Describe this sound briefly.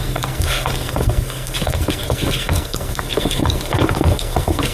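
A puppy gnawing and licking at a rubber teething toy smeared with peanut butter.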